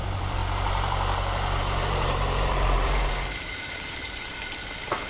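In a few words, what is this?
vehicle engine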